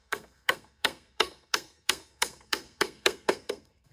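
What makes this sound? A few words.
wood striking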